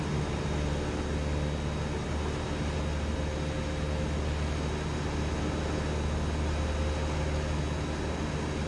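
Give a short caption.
Cessna 172 Skyhawk's piston engine and propeller running steadily, a low drone heard from inside the cabin.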